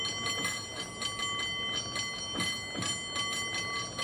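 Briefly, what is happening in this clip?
San Francisco cable car's roof bell rung rapidly and without pause as a rhythmic performance. The many strikes blend into steady, loud ringing.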